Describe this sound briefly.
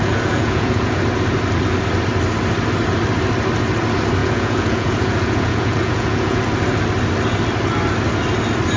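Steady mechanical noise with a low hum, even and unchanging, with no distinct knocks or clicks.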